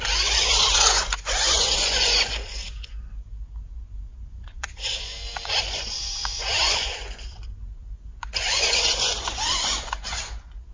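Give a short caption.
Small electric RC rock crawler's motor and gearbox whirring in repeated bursts as the throttle is applied and released. The pitch slides up and down with each burst, and there are short pauses between them.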